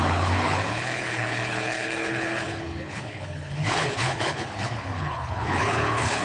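Monster truck engines running loud and revving, with uneven bursts of revs in the second half.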